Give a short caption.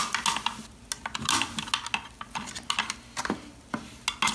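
Quick, irregular plastic clicks and taps as a small plastic scooper is stirred and knocked around inside a plastic toy toilet bowl.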